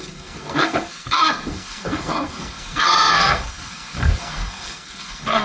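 Pigs calling in a run of short grunts and squeals, the loudest a longer squeal about two and a half seconds in.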